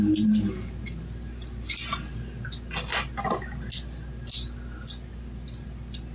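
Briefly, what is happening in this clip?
Scattered small, sharp clicks and ticks of a lipstick being handled and applied to the lips.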